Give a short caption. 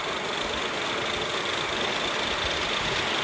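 3½-inch gauge LBSC Heilan Lassie live steam locomotive running steadily along a raised track. There is a continuous rush of exhaust steam with wheel and rail noise, heard from just behind the tender.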